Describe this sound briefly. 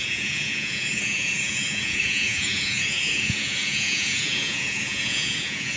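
Spray-painting rig running steadily on underground pipes: a constant hiss of the spray over a machine drone beneath it.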